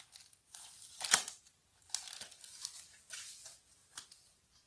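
A hardcover library picture book in a plastic jacket cover being handled: pages turning and the book shutting, with papery rustles and crinkles coming in uneven strokes and one louder thump about a second in.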